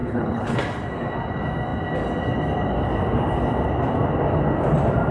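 Toronto subway train moving along the platform, its rumble growing steadily louder, with a thin high whine over it and a sharp click about a second in.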